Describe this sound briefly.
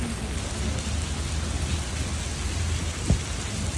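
Steady rush of river water flowing over rocks.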